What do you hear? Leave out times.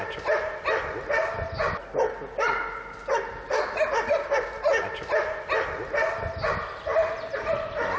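Hunting dogs baying on a wild boar drive.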